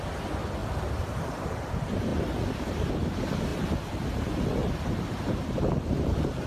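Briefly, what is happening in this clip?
Rough sea surf breaking and washing onto a sandy beach, with strong wind blowing on the microphone.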